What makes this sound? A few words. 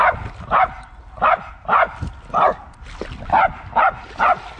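dog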